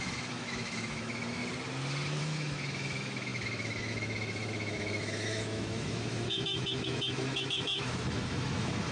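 Mercedes-Benz 280GE G-Class straight-six petrol engine running under load as the truck drives through a deep muddy puddle, revving up a little early on, with its wheels splashing through the water until about five and a half seconds in. About two-thirds of the way through, a car horn sounds a quick run of short toots.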